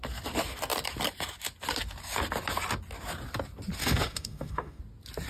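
Kraft paper envelope rustling and crinkling as it is handled open and cling stamps are slid out, with small irregular clicks and scrapes.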